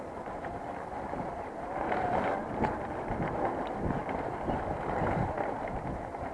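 Wind rushing over the camera microphone as a mountain bike rolls fast along a wet dirt trail, with tyre noise and a few short knocks and rattles from the bike over bumps.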